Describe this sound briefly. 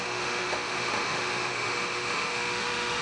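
Truck-mounted Gardner Denver blower running under load, pushing cement through the fill line between dry bulk trailers.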